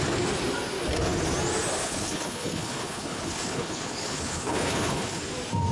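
Electric radio-controlled cars racing on an indoor carpet track: thin, high-pitched motor whines rising and falling as the cars accelerate, brake and pass, with a few louder short swells.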